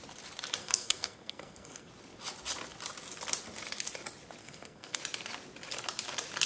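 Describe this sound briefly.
A sheet of kraft paper being folded and creased by hand: irregular crinkling and crackling, with frequent sharp snaps as folds are pressed in.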